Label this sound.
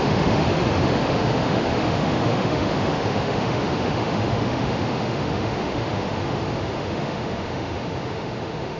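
weir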